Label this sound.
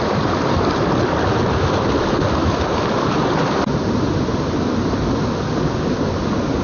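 creek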